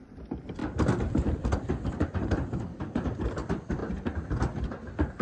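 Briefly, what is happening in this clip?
Toboggan sled running down a curved metal chute.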